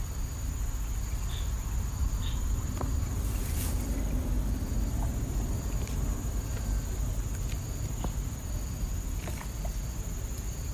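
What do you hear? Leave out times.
Insects calling: a continuous high-pitched drone with a fainter chirp repeating at a regular pace beneath it, over a low rumble, with a few brief knocks scattered through.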